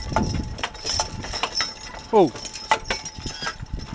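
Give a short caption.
A team of Belgian draft horses walking in harness over a snowy track: irregular jingling and clinking of harness chains and metal fittings, with hoofbeats and a low wind rumble on the microphone.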